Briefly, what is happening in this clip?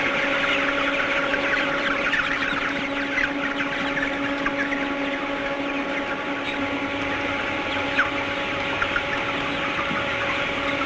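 A large flock of young chickens cheeping all at once.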